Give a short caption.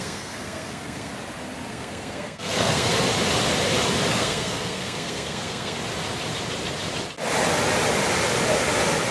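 Water rushing down the wide chute of a shoot-the-chute ride, a steady wash of noise broken into several stretches.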